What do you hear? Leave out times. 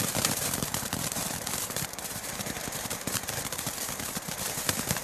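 Small Geisha Bright Peony Category F1 firework fountain burning.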